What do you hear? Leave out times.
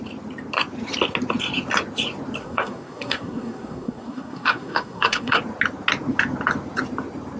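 Pressed eyeshadow being scraped and crumbled out of palette pans with a small plastic tool: irregular dry scratching and crackling clicks, bunched in short clusters.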